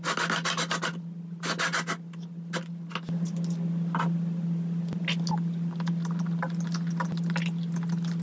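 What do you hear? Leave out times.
Close-miked eating sounds: chewing.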